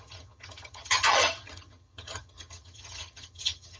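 Packaging rustling as comic books are handled and unpacked. A loud rustle comes right at the start and a louder one, about half a second long, just before one and a half seconds in, followed by faint scattered rustles and small clicks.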